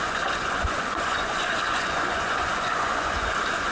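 Steady rush of white water through a river rapid, with paddles dipping and splashing beside an inflatable raft; a few short, sharp paddle knocks or splashes stand out about half a second and a second in.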